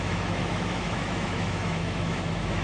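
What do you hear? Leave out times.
Detroit DD15 six-cylinder diesel engine of a Freightliner SD122 dump truck idling steadily, a low even drone.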